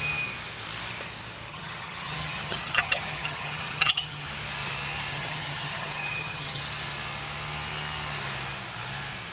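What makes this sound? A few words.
cooking utensils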